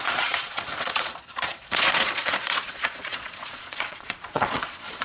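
Brown paper grocery-bag pages and cereal-box cardboard rustling and crinkling as they are handled, with a louder crackle about two seconds in.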